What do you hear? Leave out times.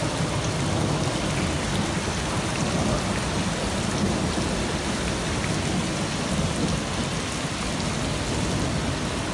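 Heavy rain pouring onto a flooded street: a steady hiss of rain and running water.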